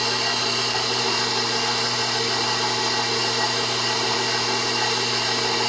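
KitchenAid stand mixer running steadily with its dough hook, turning a dry, crumbly flour-and-oil dough in a steel bowl: an even motor hum that holds one pitch throughout.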